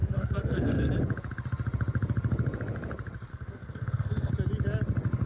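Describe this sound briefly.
Heavy wind rumble on the microphone while riding pillion on a moving motorcycle, with the bike's running underneath.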